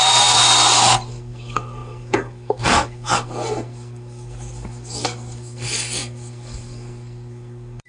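Cordless drill running briefly as its small bit drills into a carved wooden puppet head, stopping about a second in. After that come a few light knocks and rubs as the wooden piece is handled.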